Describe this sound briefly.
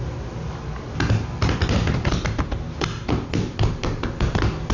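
Gloved hand patting and slapping a rolled-out sheet of donut dough flat on a wooden workbench.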